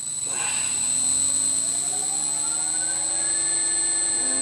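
Bridgeport milling machine's motor running up to speed to drive the slotting head, its whine rising in pitch for about three seconds and then holding steady, over a steady high-pitched whine.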